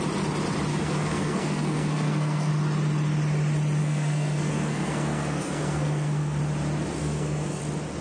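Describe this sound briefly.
CC206 diesel-electric locomotive's engine running with a steady low drone as it passes close along the platform.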